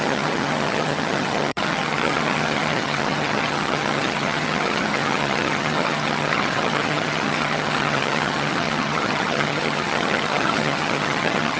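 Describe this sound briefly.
Flowing stream water, a steady, unbroken rush.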